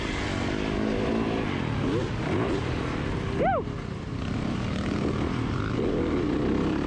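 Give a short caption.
Yamaha YZ250 two-stroke dirt bike engine being ridden hard, its revs rising and falling continuously, with wind noise.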